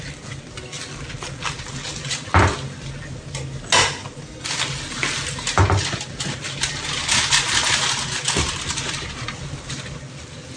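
Plastic cooking bag rustling and crinkling as it is peeled off a cooked pork shoulder. Two sharp knocks come about two and a half and three and a half seconds in, followed by a longer stretch of crinkling.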